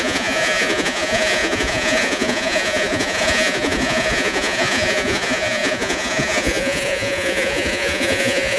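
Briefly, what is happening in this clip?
Coal hopper cars rolling past at speed.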